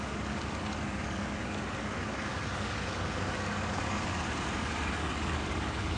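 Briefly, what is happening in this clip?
Chevrolet Tahoe's 5.3-litre V8 idling with a steady low hum.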